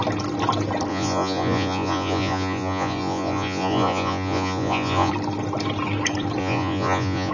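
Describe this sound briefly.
Water running and trickling into a tiled fish pond, a steady splashing with fine drips, over a steady hum.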